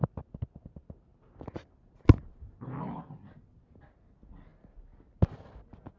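Dog vocalizing during play, among rustling and small knocks. Two sharp thumps stand out, about two and five seconds in.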